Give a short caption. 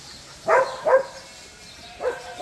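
Hungry bottle-fed lambs bleating at feeding time.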